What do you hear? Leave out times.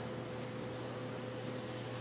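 Steady electrical hum with a constant high whine above it.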